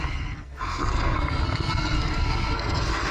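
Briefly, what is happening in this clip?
Big cat roaring.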